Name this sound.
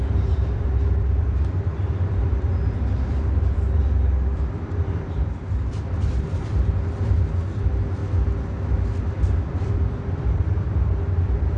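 machine hum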